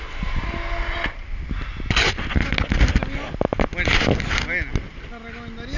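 Indistinct talk close to the microphone, over low rumbling and a few sharp knocks and clicks a little past the middle.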